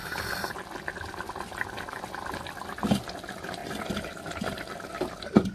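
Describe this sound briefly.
Chicken and potato curry simmering and bubbling in a clay pot.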